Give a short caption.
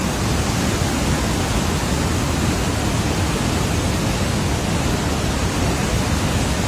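Flood-swollen waterfall, a steady loud roar of rushing, churning water.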